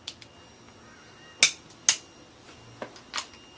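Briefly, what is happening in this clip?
Click-type torque wrench tightening cylinder head bolts: sharp single and paired clicks as bolts reach torque.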